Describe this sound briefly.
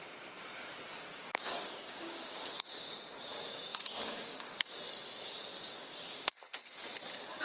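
Sharp cracks of a .22 PCP air rifle firing over a steady background hiss.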